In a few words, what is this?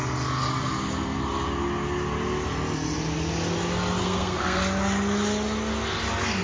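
drag car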